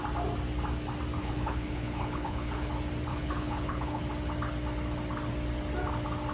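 Aquarium sponge filter bubbling: a continuous patter of small air bubbles rising and breaking at the water surface, over a steady low hum.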